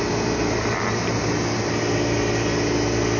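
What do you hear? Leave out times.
Steady machine hum and whir of an Oxford Plasmalab 133 ICP plasma etch system running with its plasma lit, with several steady low tones under an even hiss.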